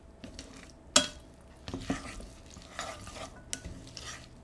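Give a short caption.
Wooden chopsticks tossing and stirring spaghetti in a stainless steel pan: irregular clicks and knocks of wood against the metal.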